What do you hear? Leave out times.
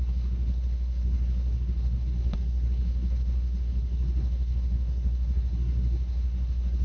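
Super 8 film projector running: a steady, unchanging low motor hum.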